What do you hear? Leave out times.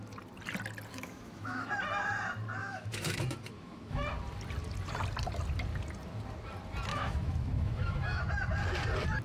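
Water splashing and pouring as raw whole ducks are washed by hand in a metal basin and rinsed under a running stream.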